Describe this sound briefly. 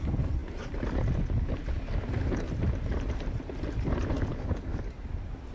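Wind buffeting the microphone over a mountain bike running fast down a dirt trail, with tyres rolling over dirt and many quick knocks and rattles from the bike over roots and bumps.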